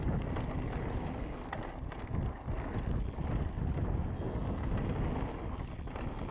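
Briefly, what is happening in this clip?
Wind buffeting the microphone of a mountain bike ridden along a dirt trail, with tyre noise and scattered clicks and rattles from the bike over the bumps.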